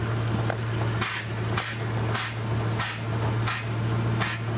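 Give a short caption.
Engine idling with a steady low hum while the steering is turned for a turning-radius check.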